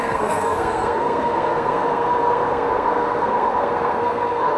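A 2018 RadRover fat-tire electric bike riding at steady speed: a steady two-note whine over a constant wash of wind and tyre noise.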